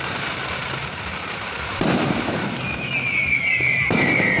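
Aerial fireworks display: two sharp bangs of shells bursting, about two seconds in and again near the end, over continuous noise from the show. From about three seconds in, a long high whistle slides slightly down in pitch.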